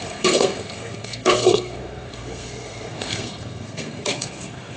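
Metal ladle clinking against a large steel bowl as chopped salad is stirred: two sharp clinks about half a second in, a few more around a second and a half, and one more near four seconds, each with a short ring.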